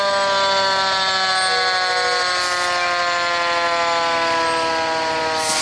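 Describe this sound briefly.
Fire engine siren winding down, one long wail whose pitch falls slowly and steadily throughout.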